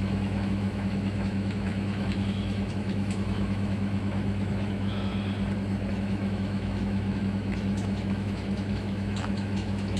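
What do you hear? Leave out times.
A steady low electrical hum.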